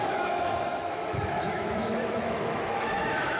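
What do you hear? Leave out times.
Basketball being dribbled and bouncing on a hardwood gym floor, amid indistinct voices echoing in a large hall.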